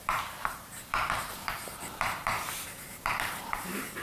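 Chalk writing on a blackboard: an irregular series of sharp taps, about a dozen, as each stroke lands, with faint scratching between them.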